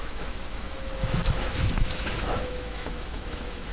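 1935 Philco 54C tube radio warming up with no station yet, giving only a low steady hum, with a few faint knocks.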